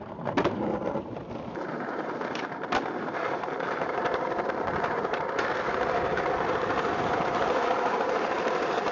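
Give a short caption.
Skateboard wheels rolling over concrete pavement in a loud, steady roar for most of the stretch, broken by sharp wooden clacks of pops and landings.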